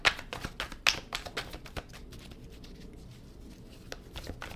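A deck of tarot cards being shuffled by hand: a quick run of small card clicks and slaps, thinning out in the middle and picking up again near the end.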